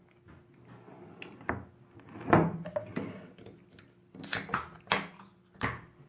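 Close-miked eating and table-handling noises: chewing, with a scattering of knocks and clicks as food and a soda can are handled. The loudest knock comes a little under two and a half seconds in, and a cluster of sharp clicks follows between about four and five and a half seconds in.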